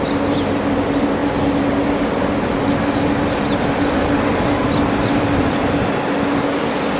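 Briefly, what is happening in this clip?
Train running steadily: an even rushing noise with a steady low hum throughout, and a few faint, short high chirps.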